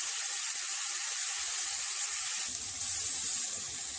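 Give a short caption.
Grated onion frying in melted butter in a stainless steel pan: a steady sizzle, stirred with a silicone spatula.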